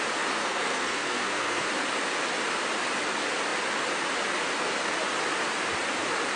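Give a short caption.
Steady rushing of a waterfall cascading over rocks: a dense, even hiss of falling water with little deep rumble.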